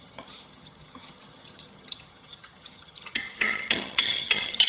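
Close-up eating of chewy noodles: soft chewing and mouth clicks, then from about three seconds in a quick run of loud, sharp wet smacks and slurps.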